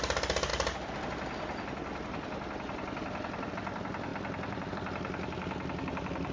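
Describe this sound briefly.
Concrete mixer's engine running with a fast, knocking rattle.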